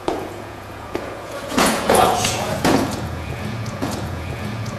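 A plastic-wrapped meat tray dropping onto a tiled toilet floor: a short, noisy crash of a few slaps and crinkling, with a sharp click a moment before.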